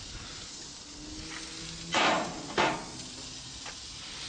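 Two sharp metal clanks about one and a half seconds in, a little over half a second apart, with a brief ring: an aluminium sheet pan being set down against the steel frame of a gas grill.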